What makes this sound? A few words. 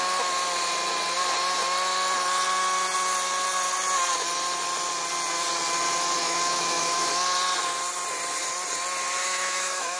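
chainsaw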